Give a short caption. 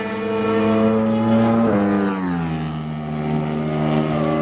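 Several World Supersport race motorcycles running at high revs on a circuit.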